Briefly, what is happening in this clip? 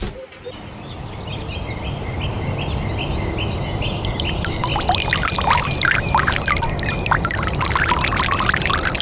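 Kitchen cooking sounds from a steel pot on the stove.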